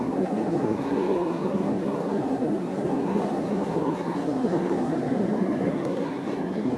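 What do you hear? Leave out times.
Sea waves washing steadily against a rocky shore, an even rushing noise with no distinct breaks.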